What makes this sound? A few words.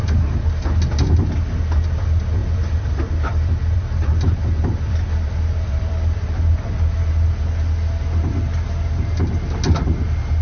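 miniature train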